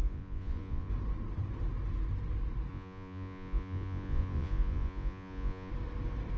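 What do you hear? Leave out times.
Steady low rumble of a car being driven.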